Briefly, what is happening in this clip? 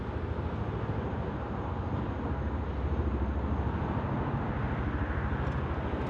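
Loud, steady rotor noise of a Boeing CH-47 Chinook tandem-rotor helicopter flying low overhead.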